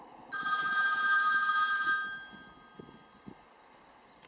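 A phone ringing: one ring starts suddenly about half a second in, holds, then fades away, and the next ring begins right at the end.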